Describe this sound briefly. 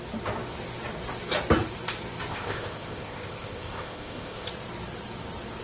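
Chicken sizzling steadily on a stovetop grill pan with a low hum underneath, and scattered sharp clinks and knocks of kitchenware and utensils.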